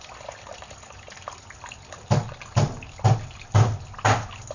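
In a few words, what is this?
water drip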